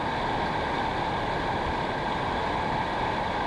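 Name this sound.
river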